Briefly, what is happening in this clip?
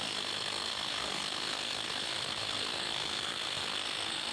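Chicago Pneumatic CP 0009 pneumatic rotary hammer, fitted with a muffler, drilling into hard rock. It runs steadily.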